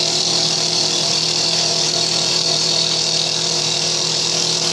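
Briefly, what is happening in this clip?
Woodmaster CNC wood lathe running as its motor-driven cutter head turns a wooden spindle: a steady motor hum under a constant hiss of cutting.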